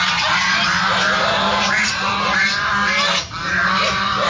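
A flock of white domestic geese honking and calling over one another without a break, harsh and fierce-sounding, with a short lull a little before the end.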